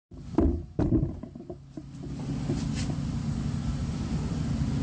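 Two low knocks near the start, like the phone being handled, then a steady low mechanical hum, like a running engine or motor, sets in about two seconds in and holds.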